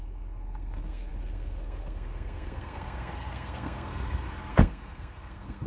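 Steady low hum inside the cab of a 2018 Ford F-350, then the truck's door shutting with one sharp slam about four and a half seconds in, after which the background is quieter.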